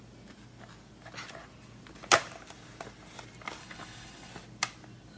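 Small plastic toy figures being handled and set onto a plastic display case shelf: a sharp click about halfway through, a smaller click near the end, and a few faint taps in between.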